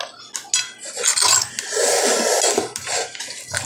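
Cutlery clinking and scraping on a plate as pancakes are cut and eaten, with several sharp clinks.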